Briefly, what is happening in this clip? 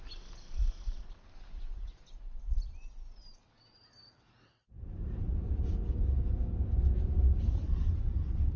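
A car driving away.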